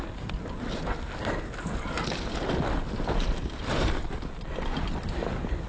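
Mountain bike descending a loose, dusty dirt trail: tyres rolling over the dirt, the bike clattering over bumps, and wind rushing over the microphone. A brief pitched sound comes just before the end.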